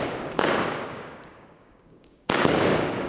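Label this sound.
firework battery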